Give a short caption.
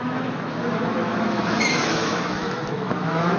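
Škoda Fabia rally car's turbocharged four-cylinder engine revving hard.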